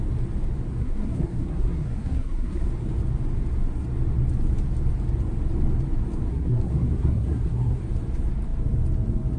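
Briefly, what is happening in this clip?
Steady low rumble of a car driving along an open road: engine and tyre noise at cruising speed.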